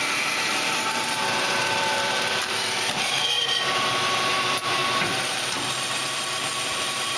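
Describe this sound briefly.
2000 Marvel-Spartan automatic horizontal bandsaw running steadily, its band blade sawing through a wooden block with a continuous hiss over the hum of the machine.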